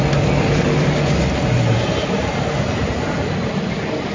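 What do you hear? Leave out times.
Steady street noise of road traffic and running engines, mixed with the sizzle of potato fries deep-frying in hot oil.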